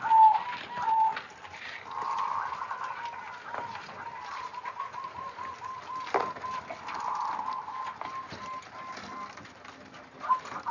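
Zebra doves (perkutut) cooing in strings of short, rapid notes, with louder calls near the end. A single knock is heard about two-thirds of the way through.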